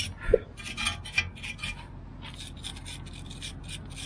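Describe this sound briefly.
Hand tool scraping and rubbing rust off the bare wheel hub face of a car, in irregular strokes with a couple of longer bouts of scraping, over a steady low hum.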